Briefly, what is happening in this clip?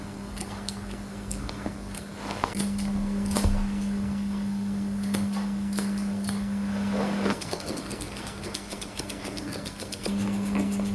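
Curved grooming scissors snipping the hair on a poodle puppy's face.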